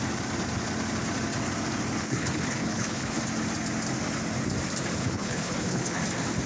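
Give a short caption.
A cumin threshing machine running steadily, with a constant mechanical drone and a hiss of cumin seed pouring from its outlet chute onto a pile of seed.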